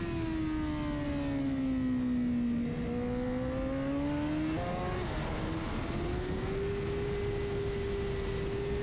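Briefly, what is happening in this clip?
Honda CBR1000RR superbike's inline-four engine heard onboard at speed on a race track. Its note falls away as the rider slows into corners and climbs again under acceleration, several times over, with a steady rush of wind noise underneath.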